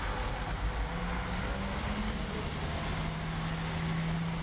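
Road traffic: cars and a coach moving slowly along the road, an even noisy wash, with a steady low engine hum that comes in about one and a half seconds in and holds on.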